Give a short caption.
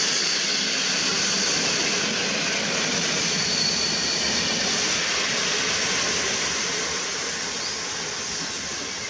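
PKP Intercity passenger coaches rolling past on the station track, wheels clattering on the rails.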